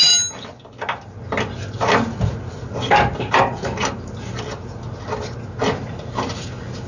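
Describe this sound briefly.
Metal clicks and knocks as a rusty pivot bolt is worked out of a 1966 Chevrolet El Camino's front control arm bushing.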